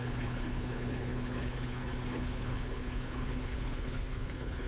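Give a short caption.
Fishing boat's motor running steadily at cruising speed, its hum mixed with rushing wind and spray from the wake.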